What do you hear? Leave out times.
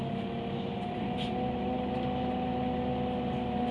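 Engine of a MAN Lion's City A21 NL273 CNG city bus heard from inside the cabin: a whining tone of several pitches over a low rumble.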